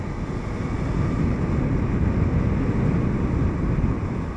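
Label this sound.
motorcycle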